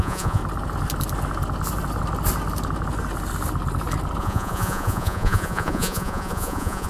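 Boat motor running steadily at low speed, with scattered light clicks and rattles as a cast net is handled and cleared by hand.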